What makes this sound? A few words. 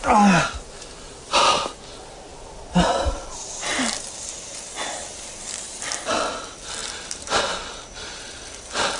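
breathing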